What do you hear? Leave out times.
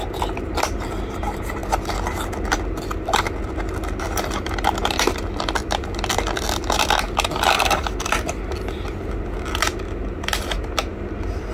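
Scattered clicks, scrapes and rustles of a small cardboard model-car box being pried open with a small screwdriver and its clear plastic blister tray slid out.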